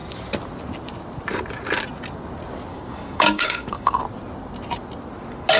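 Loose broken parts of a smashed Yonanas dessert maker clinking and clattering as they are picked up and gathered together: a few light clicks, then two louder clatters, about three and a half seconds in and near the end.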